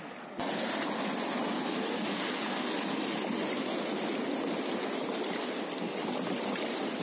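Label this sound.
river rapids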